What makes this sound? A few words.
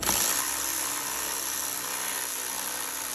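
power tool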